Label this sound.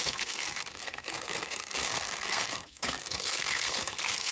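plastic wrapping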